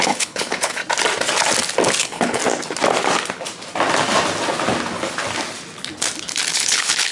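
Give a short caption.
Cellophane and plastic pack wrapping crinkling and crackling in irregular spurts as a sealed box of football trading cards is opened by hand and its packs unwrapped.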